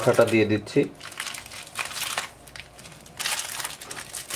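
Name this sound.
plastic bag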